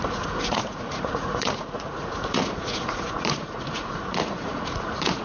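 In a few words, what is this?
marching boots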